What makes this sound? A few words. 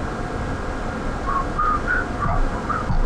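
whistling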